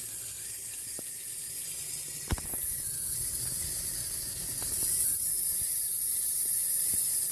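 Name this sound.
running water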